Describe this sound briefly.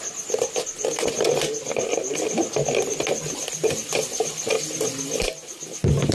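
Scissors cutting through a thin plastic Coke bottle: an irregular run of snips and crackles of the plastic.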